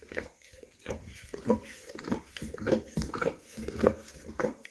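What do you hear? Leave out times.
English cream golden retriever licking and grooming his front paw up close.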